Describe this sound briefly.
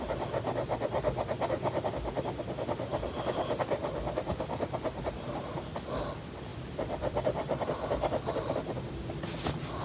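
Pen nib scratching on paper in quick back-and-forth hatching strokes, faint.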